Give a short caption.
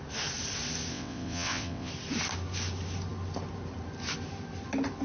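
Irregular rustling and scratchy knocks from a cat shifting in a corrugated-cardboard scratcher bed and batting at a feather wand toy.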